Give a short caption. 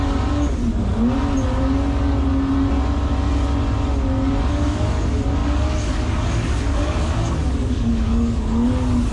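Drift car's 2JZ inline-six engine heard from inside the cabin, its revs swinging up and down without pause through a drift run on a wet track.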